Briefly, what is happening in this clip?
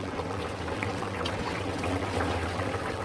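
Thin fish curry (hilsa jhol) bubbling at a simmer in a metal pot on a gas stove, over a steady low hum.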